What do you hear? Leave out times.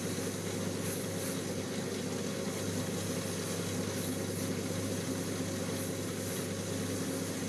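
Shoe finishing machine's motor running steadily while a stained leather outsole is pressed against its rotating wheel.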